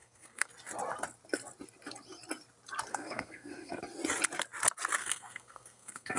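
A person chewing a mouthful of chicken sandwich up close, with irregular wet clicks from the mouth.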